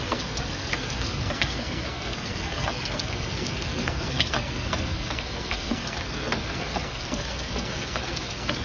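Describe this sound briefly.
Heavy rain falling steadily, with scattered close drops ticking.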